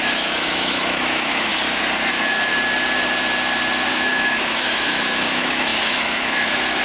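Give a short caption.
13 HP single-cylinder gasoline engine of a swing saw running steadily at a constant speed, with a thin high whine over it that drops out briefly a few times.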